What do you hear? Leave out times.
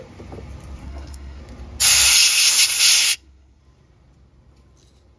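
Compressed-air blow gun blasting dirt and grime out of an electrical connector: five hissing blasts.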